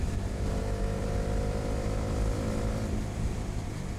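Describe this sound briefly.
Motorcycle engine running while riding, with a low wind rumble on the microphone.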